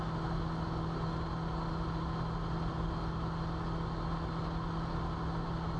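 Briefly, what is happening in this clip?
Daihatsu K3-VET 1.3-litre turbocharged four-cylinder engine holding a steady high-rpm drone near top speed, over steady road and wind noise, heard inside the car's cabin.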